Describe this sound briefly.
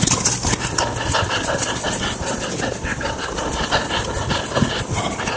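A hiker breathing hard while walking up a steep grassy slope, with irregular rustles and footfalls.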